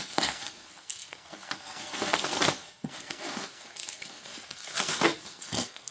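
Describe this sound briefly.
Plastic stretch wrap on a pallet being sliced with a box cutter and pulled away, crinkling and crackling in uneven rips.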